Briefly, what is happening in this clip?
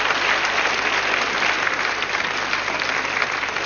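Theatre audience applauding steadily in welcome of an announced guest singer.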